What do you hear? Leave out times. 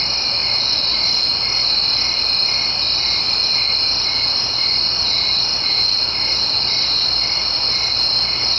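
Steady night chorus of crickets and frogs: an unbroken high insect trill with a short call repeating at an even pace beneath it.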